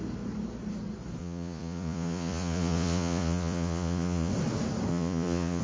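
A running engine gives a steady low rumble, with a hiss that builds about one and a half seconds in and stays up until near the end.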